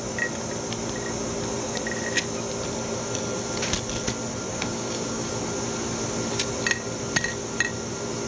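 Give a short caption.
Steady hum and fan noise of running process equipment.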